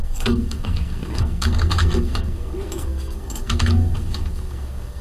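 Typing on a computer keyboard: a run of irregular key clicks over a low steady hum.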